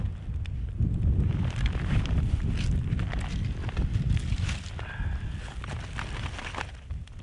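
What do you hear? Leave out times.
Cold wind buffeting the microphone in a steady low rumble, with scattered crackles and rustles from a small birch-twig fire being lit and tended.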